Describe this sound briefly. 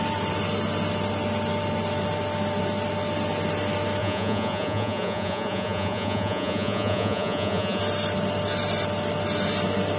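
Electric motor spinning an abrasive wheel on its spindle, running with a steady hum.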